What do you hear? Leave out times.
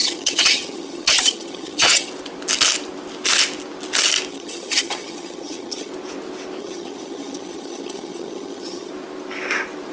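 Wooden spoon stirring and mashing chopped boiled eggs with mayonnaise in a glass bowl, knocking and scraping against the glass.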